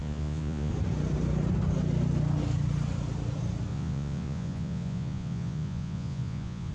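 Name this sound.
ambient noise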